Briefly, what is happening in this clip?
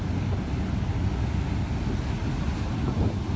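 Steady low rumble of a fast boat under way, with its churning wake and wind buffeting the microphone.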